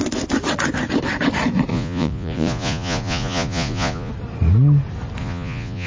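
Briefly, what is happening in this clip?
A knife sawing and scraping through raw garfish on a wooden chopping board, in two long runs of quick rasping strokes with a pause between them.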